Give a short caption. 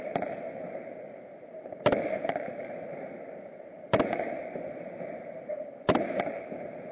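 A fireworks display.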